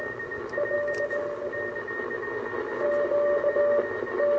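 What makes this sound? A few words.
radio receiver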